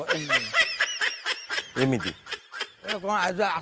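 High-pitched snickering laugh: a quick run of short giggling bursts over the first two seconds or so, followed by a man speaking.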